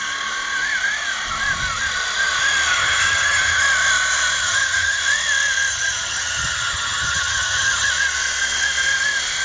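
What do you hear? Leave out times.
Radio-controlled scale model helicopter, a Revell 1/32 SA330 Puma kit conversion, flying.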